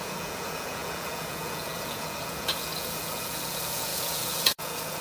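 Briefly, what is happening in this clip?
High-output gas wok burner running at full flame with a steady rushing noise and low hum.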